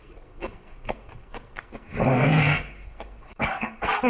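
A man chews something crunchy, then coughs once, loudly, about halfway through and lets out a falling groan near the end. It is a reaction to the burn of a raw, very hot Korean green chili (noji ttaengcho).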